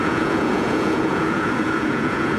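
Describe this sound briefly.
Engine of a 3 m Bellanca model tow plane running steadily, heard from the model glider on the tow rope behind it, with air rushing over the glider.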